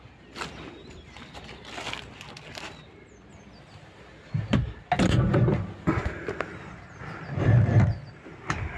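Footsteps and the knocks and rattles of someone climbing into the cab of a Zetor 6045 tractor, with one sharp bang about four and a half seconds in, the loudest sound; the engine is not running yet. Faint bird chirps behind.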